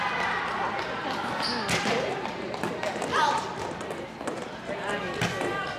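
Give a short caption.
Volleyball being played in a large gym: girls' voices calling and shouting on and off, over repeated sharp thuds of the ball being hit and striking the court.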